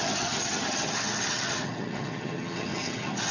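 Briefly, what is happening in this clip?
Electric hair clippers running with a steady buzz while shaving a head, cutting through hair in two passes.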